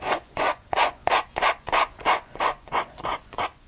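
Emery board sanding the edge of paper glued onto a wooden cutout, in short quick strokes about three a second that stop shortly before the end. Each down-and-away stroke tears off the overhanging paper, leaving a clean edge.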